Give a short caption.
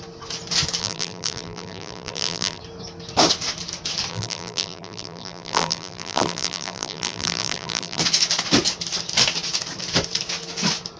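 Nunchaku swishing through the air and cracking against a tree trunk, about two dozen sharp strikes at irregular intervals.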